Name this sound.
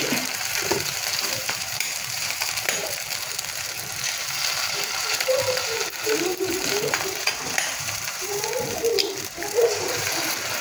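frying food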